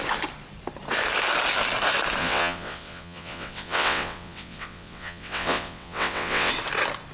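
Paper wrapper crinkling and rustling in three bursts while a fast-food biscuit is unwrapped and broken open by hand.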